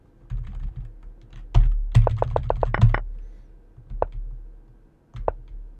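Computer keyboard keys being pressed: a few single clicks, then a fast run of about ten keystrokes in a second, then a couple more single presses, as moves are stepped through on a chess board on screen.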